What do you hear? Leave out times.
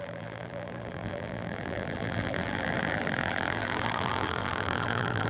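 JR East KiHa 110 series diesel railcar running. Its diesel engine is loud and steady, with a low, regular throb.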